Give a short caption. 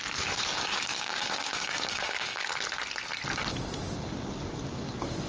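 A run of kitchen sounds.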